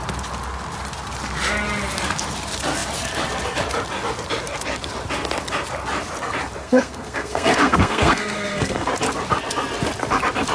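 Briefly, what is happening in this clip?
Dogs panting close by as they crowd round and are patted, with paws and feet scuffing on gravel and a few short animal calls. Two sharp knocks.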